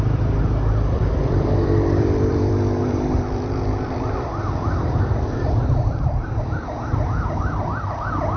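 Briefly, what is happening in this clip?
An emergency vehicle's siren yelping, its pitch sweeping rapidly up and down.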